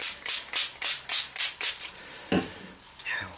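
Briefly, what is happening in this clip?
Trigger spray bottle misting water onto a paper napkin.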